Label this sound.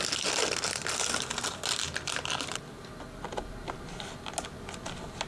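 plastic wrapper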